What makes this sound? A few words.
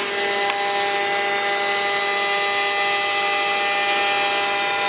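CNC router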